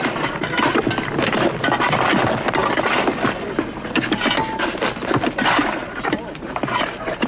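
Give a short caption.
Pickaxes striking rock and loose stones clattering in a dense, irregular run of sharp knocks.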